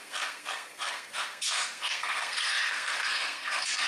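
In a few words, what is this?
model train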